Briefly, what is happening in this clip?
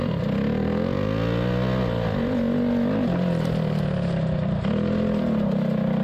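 Heavily modified single-cylinder clone go-kart engine, a bored-out 212 cc-type block with a decked, ported and polished head, running hard.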